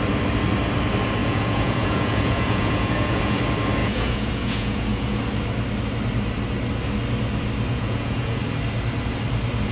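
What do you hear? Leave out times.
Commercial kitchen machinery running with a steady low drone and several held tones.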